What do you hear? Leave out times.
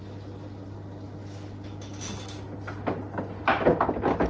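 Washing machine drum tumbling with an iPhone 11 loose inside.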